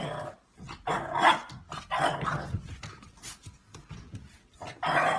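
Puppy barking at a cat in a few short bursts. The loudest comes about one and a half seconds in, and another comes near the end.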